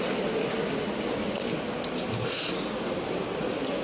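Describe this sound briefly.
Steady hum of a hall's air conditioning and room tone.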